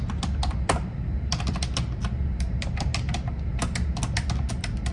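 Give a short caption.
Typing on a computer keyboard.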